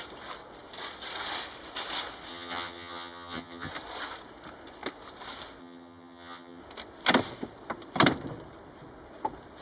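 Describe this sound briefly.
Irregular crackling, clicking and scraping of people moving about and handling things.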